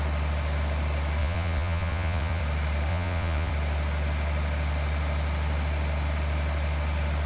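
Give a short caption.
Diesel engine of a standing passenger train idling, a constant low drone that never changes.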